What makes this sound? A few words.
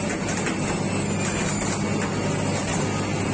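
asphalt paver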